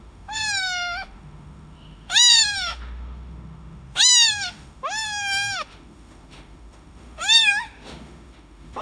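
Grey long-haired kitten meowing six times, high-pitched, each meow rising then falling in pitch, at uneven intervals.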